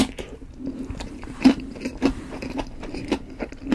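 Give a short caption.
Close-miked chewing of chewy steamed potato dumplings: a steady run of wet mouth clicks and smacks, with a few sharper clicks standing out.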